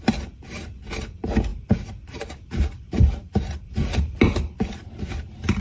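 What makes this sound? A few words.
stirring bowl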